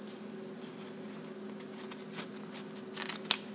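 Plastic cards being pushed into the tight pockets of a new Horween Chromexcel leather card wallet: faint scraping and rubbing of card against leather, with a few light clicks toward the end, sharpest about three seconds in. Over a steady faint hum.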